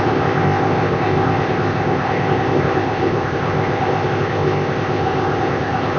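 Small NEJE mini laser engraver's cooling fan running with a steady hum and a faint steady whine, the machine powered and idle, not yet engraving.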